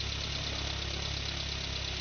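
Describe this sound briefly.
Four-cylinder Jabiru aircraft engine running steadily at constant speed on a ground run, driving its propeller.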